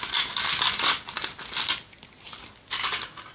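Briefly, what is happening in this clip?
Folded paper being unwrapped by hand, crinkling and rustling: a few light handling clicks.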